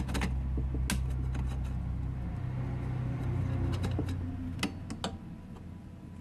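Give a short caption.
Steel clutch discs of a Ford Model T transmission clinking and scraping as they are pried loose with a small pick, with sharp metallic clinks scattered throughout.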